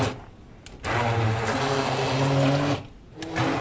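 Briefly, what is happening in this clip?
Hand-held immersion blender running in about five short pulses with brief pauses between them, whizzing boiled chickpeas and eggs into a smooth paste in a glass bowl.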